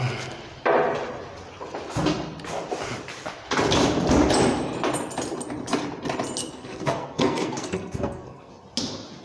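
A door being unlocked with a key and opened: keys and the lock rattling, with several knocks and thuds, the loudest a little over three and a half seconds in.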